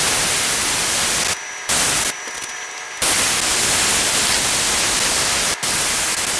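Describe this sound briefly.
Gravity-feed airbrush hissing as air sprays, cutting in and out abruptly as the trigger is pressed and released: short bursts.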